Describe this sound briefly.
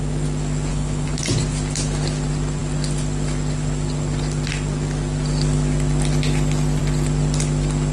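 Soft, squishy chewing of cream cake and pastry, with a few sharp clicks of a metal fork, over a steady electrical hum.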